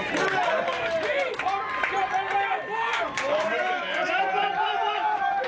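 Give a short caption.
Spectators' voices shouting and calling, many overlapping.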